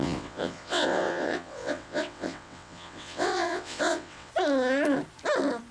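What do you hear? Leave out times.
Four-week-old mastiff puppies play-fighting, giving short yips and barks and high whining whimpers.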